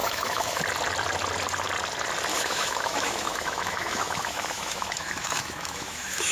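Pot of biryani boiling on the stove: a steady bubbling with many small pops.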